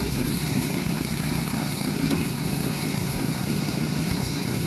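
Small engine of a portable hydraulic power unit for rescue tools running steadily at a constant speed, driving the extrication tool's hoses.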